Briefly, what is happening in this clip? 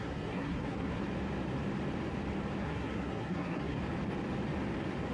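Steady hum and rumble inside an electric passenger train carriage standing at a station platform, with a constant low tone running under it.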